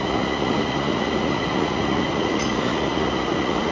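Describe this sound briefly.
Stockholm metro train running through the underground station.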